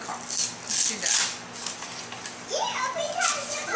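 Paper rustling and crinkling as a greeting card and its envelope are handled, loudest about a second in, followed by a toddler's short babbling vocalizations in the second half.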